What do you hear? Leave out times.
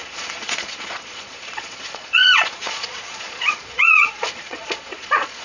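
Border terrier puppies, about 25 days old, giving short high squeals and yelps as they play-wrestle.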